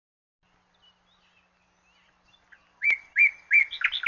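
Birds chirping: faint twittering about a second in, then three loud, bright chirps about three seconds in, with faster chirps following near the end.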